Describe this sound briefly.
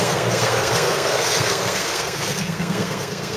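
Wind buffeting the microphone over rushing water from a boat moving on open water.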